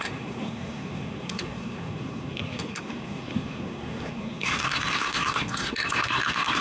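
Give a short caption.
Metal spoon clinking and scraping against a small glass bowl while stirring a powder mix.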